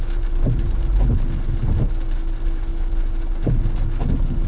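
Tesla Model Y creeping backward in the rain, heard from inside the cabin. A steady low rumble of rain and tyres runs under a faint steady tone, with a few soft knocks along the way, and a clearer higher tone comes in near the end.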